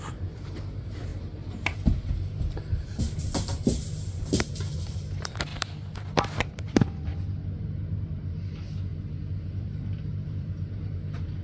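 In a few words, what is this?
knocks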